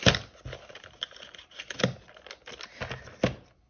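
Cardboard packaging being handled: the white case of a paint pan set slid and pushed back into its cardboard box, giving a run of rustles and sharp clicks, the loudest about a quarter second in, at about two seconds and just before the end.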